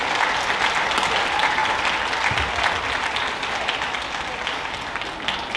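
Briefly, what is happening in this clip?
Arena audience applauding after a badminton rally ends.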